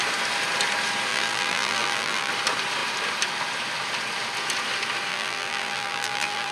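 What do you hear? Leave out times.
John Deere 6250R tractor's six-cylinder diesel working under load while pulling a Kverneland seven-furrow plough.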